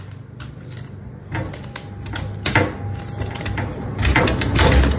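Kitchen knife cutting peeled jackfruit held in the hand into chunks, with faint, irregular clicks and taps as the blade goes through and pieces drop into a steel dish. The clicks come more often from about four seconds in.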